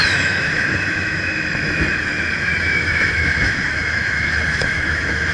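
Open-top Test Track ride vehicle running at speed on the outdoor high-speed loop: a steady rush of wind and running noise.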